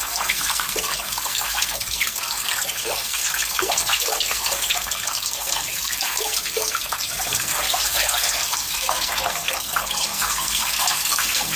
Soundscapes > Other
Water falling into a tank
Date and Time: 17/05/2025 9h17 am Venue: Moreira do Lima, Ponte do Lima Sound type: Signal- usually keynote sound but deliberately emphasized Type of microphone used: Iphone 14 omnidirectional internal microphone (Dicafone was the application used) Distance from sound sources: 1m
falling, nature, tank, water